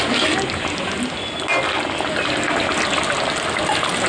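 Chicken curry gravy simmering in a metal pan, a faint steady bubbling crackle, with one sharp tap about one and a half seconds in.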